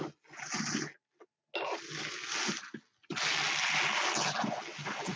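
Louet Classic drum carder turned by its hand crank: the carding-cloth teeth on the drums brush through the fibre with a whooshing rush. Two short spins and a brief stop come first, then steady cranking from about three seconds in.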